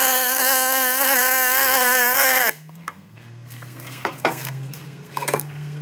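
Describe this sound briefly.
Welding arc on aluminium.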